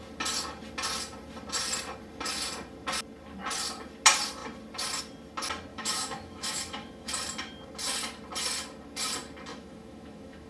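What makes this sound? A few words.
ratchet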